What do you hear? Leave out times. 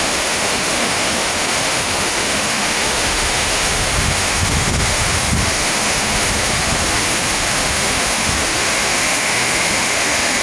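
Steady rain falling, an even hiss throughout.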